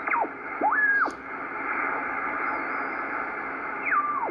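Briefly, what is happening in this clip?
Ten-Tec Corsair II HF transceiver's receiver audio as the dial is tuned: steady band hiss through its narrow speech filter, broken by short whistles that slide in pitch as the tuning passes over signals. Sharp clicks are scattered through it.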